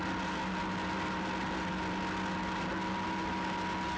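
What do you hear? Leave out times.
ATV engine running steadily at cruising speed, loud and close.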